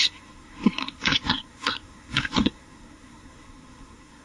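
Computer keyboard keys clicking as a word is typed: about seven separate keystrokes in the first two and a half seconds, then a pause.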